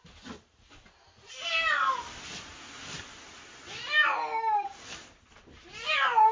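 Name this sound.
cat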